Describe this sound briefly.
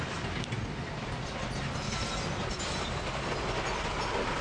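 Diesel engine of a mini crawler bulldozer running steadily under load, with a rattle of clanking clicks from its steel tracks as it pushes soil.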